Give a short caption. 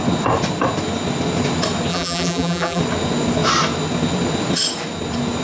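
Irregular metallic clinks and sharp knocks of a long T-handle chuck key working the jaws of a large lathe faceplate chuck.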